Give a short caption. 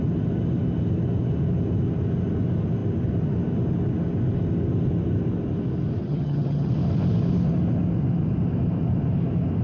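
Steady in-flight cabin noise of a Boeing 737-800 heard from a window seat over the wing: the low hum of its CFM56-7B turbofan engines under a rush of airflow.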